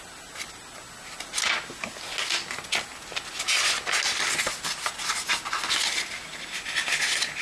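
Rummaging noises: scattered rustles of handled paper and sharp light clicks, starting after a second and a half of near quiet.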